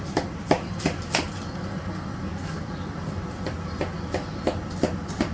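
A knife cutting a pan of baked brownies: the blade makes a run of short, sharp taps and scrapes in the baking pan, about two to three a second.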